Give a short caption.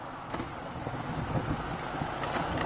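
Big scooter riding along a street: the engine runs steadily under wind and road noise, with irregular knocks and bumps.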